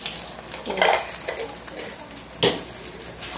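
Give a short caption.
Beaten egg frying in hot oil in a wok, sizzling and crackling, with a few sharp knocks of utensils on the pan.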